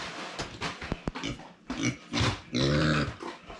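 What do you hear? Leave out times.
A micro pig grunting and oinking in quick runs, with sharp knocks and rustling as it moves about its wire playpen. The grunting is the pig's excitement while its food is being prepared.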